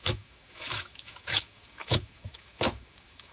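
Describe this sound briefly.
Glitter slime being kneaded and pressed by hand, giving a series of sharp wet pops and clicks.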